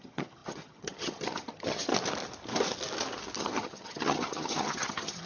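Crinkling and rustling, a dense run of small crackles that grows louder and thicker from about half a second in.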